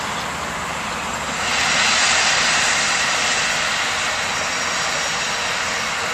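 Twin Suzuki outboard motors on an aluminium cabin boat running steadily as it passes at cruising speed. A louder hiss of rushing water and wash comes in about one and a half seconds in and fades near the end.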